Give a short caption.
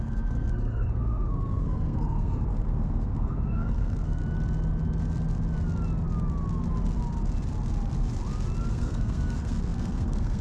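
EMS response car's siren heard from inside the cabin.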